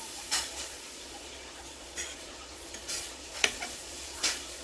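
A person eating: about six short, wet clicks and smacks of chewing and mouth sounds, spread irregularly through a few seconds.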